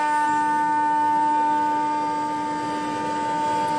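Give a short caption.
CNC router spindle running a shaped profile cutter through the edge of a round wooden workpiece: a steady high whine over rough cutting noise.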